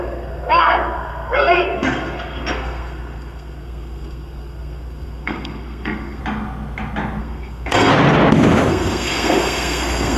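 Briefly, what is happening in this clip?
The 18,000-pound Orion capsule test article dropping into a water basin.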